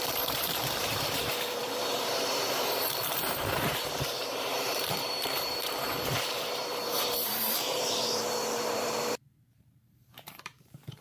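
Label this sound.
coins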